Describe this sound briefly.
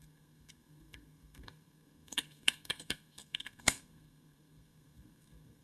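Sharp clicks and taps of cosmetic packaging and an applicator handled over a glass dish.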